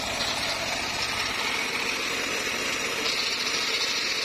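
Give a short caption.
Homemade engine-driven circular saw bench ripping a log lengthwise: the engine runs steadily under load while the blade whines through the wood, the whine changing a few times as the cut goes on.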